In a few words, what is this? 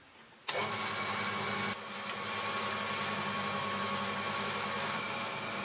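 lathe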